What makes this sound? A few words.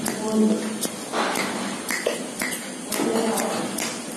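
clicking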